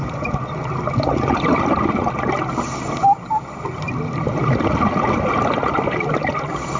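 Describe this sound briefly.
Underwater bubbling and gurgling of scuba divers' exhaled air from their regulators, heard as a loud, uneven rushing noise.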